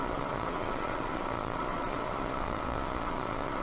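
Steady, even hiss: room tone with no distinct sound in it.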